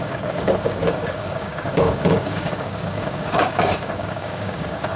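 Light kitchen knocks and clinks, a pair about two seconds in and another pair near four seconds in, over a steady faint hiss.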